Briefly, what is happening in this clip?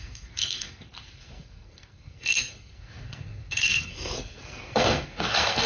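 Small toy pieces being handled and set down: scattered clicks and clacks.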